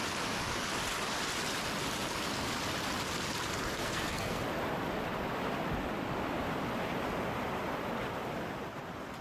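Whitewater rushing around a kayak running a rapid, heard close up from the boat; the rush slowly eases over the second half.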